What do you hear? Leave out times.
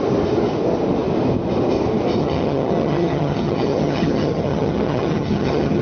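Odakyu 4000 series electric multiple unit pulling out and rolling past: its traction motors whine, rising steadily in pitch as it gathers speed, over the regular clatter of wheels on rail joints as the cars go by.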